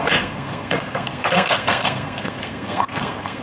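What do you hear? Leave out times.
Cats scrabbling at a plant pot and on a wooden floor: bursts of claws scratching and paws tapping.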